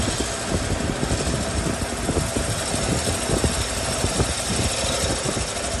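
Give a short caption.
Wood lathe spinning a maple bowl blank while a bowl gouge cuts into it: a steady rushing hiss of the cut over a fast, rough rattle.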